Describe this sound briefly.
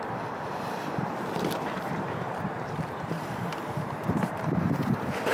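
Mazda Miata soft top being folded down by hand: the fabric rustles and scrapes, with a few clicks and knocks from the folding frame.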